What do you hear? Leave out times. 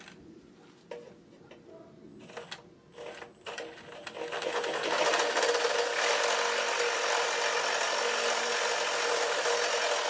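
Makita DJR188 brushless cordless reciprocating saw cutting through a log.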